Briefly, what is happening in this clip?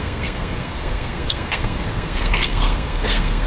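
A gloved hand prods and shifts slimy live spoon worms (fat innkeeper worms) on a wooden cutting board, making faint, scattered wet clicks and squelches.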